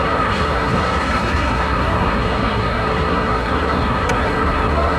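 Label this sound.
freight train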